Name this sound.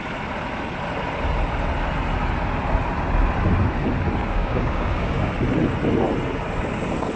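tractor engine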